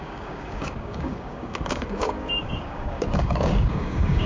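Fuelling up at a gas pump: a string of sharp clicks and clatters as the pickup's fuel door is pushed open and the pump is handled, with short double beeps from the pump twice.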